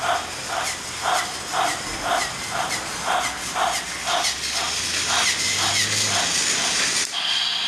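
Battery-powered Tomy Trackmaster toy train running along plastic track, with a regular chuffing pulse about twice a second over a faint motor hum. Near the end the sound changes abruptly to a steady hiss with a high tone.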